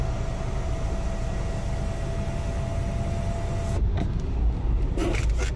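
Electric motor of the Suzuki Vitara's panoramic sunroof running with a steady whine for about four seconds and then cutting off, over a low rumble. A few light knocks follow near the end.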